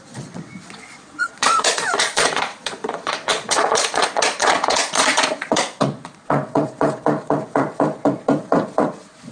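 Empty plastic drink bottle crackling as it is squeezed and shaken. It starts about a second in and ends in an even run of crackles, about four a second, near the end.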